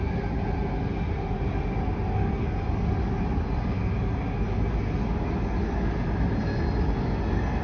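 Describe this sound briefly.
Transperth B-series electric train running at speed, heard from inside the carriage.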